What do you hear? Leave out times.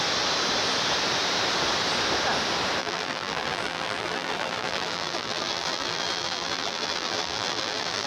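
River rapids rushing steadily: a continuous, even noise of white water.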